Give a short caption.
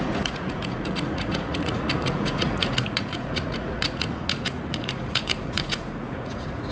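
Small precision screwdriver driving a tiny screw into the plastic housing of a BMW E90 iDrive controller.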